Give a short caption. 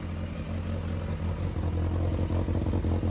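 1990 Kawasaki ZX-7's inline-four engine starting from cold.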